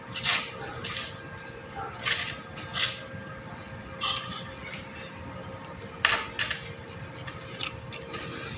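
Irregular metallic clinks and clanks as steel rods and a stick-welding electrode holder are handled on a concrete floor, followed near the end by a few short sharp ticks as the welding arc is struck.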